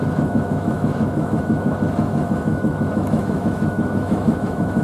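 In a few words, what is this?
washing machine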